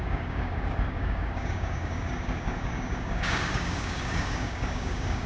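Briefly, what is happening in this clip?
Ikarus 260 city bus heard from inside while under way.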